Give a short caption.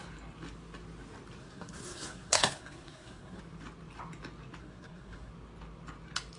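Close-up eating sounds of shellfish: scattered short clicks and clacks of shells, mostly skewered sea snails being bitten off and sucked from their shells, over a faint steady hum.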